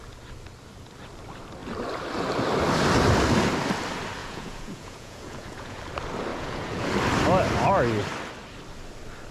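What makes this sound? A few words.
ocean waves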